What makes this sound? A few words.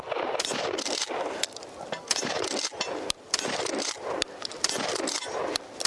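shotgun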